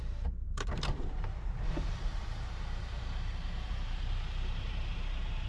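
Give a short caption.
Power panoramic sunroof of a 2019 Mercedes GLS450 in operation.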